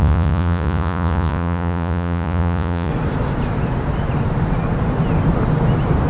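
Steady low rumble of traffic, with small birds chirping now and then.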